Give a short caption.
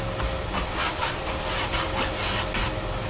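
Flat paintbrush scrubbing oil paint onto a stretched canvas.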